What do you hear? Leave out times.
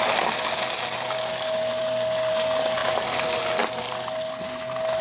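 Vacuum cleaner running with a steady whine while sucking up crunchy debris, which makes a dense crackling and popping.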